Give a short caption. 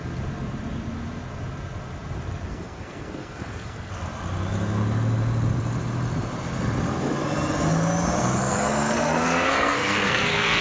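Black 1980s Buick Grand National pulling away and accelerating.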